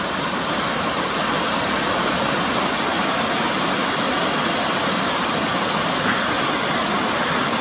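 A river waterfall's cascades and rapids, a steady rushing of falling water.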